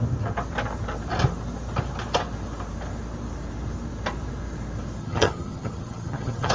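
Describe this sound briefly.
JCB backhoe loader's diesel engine running steadily.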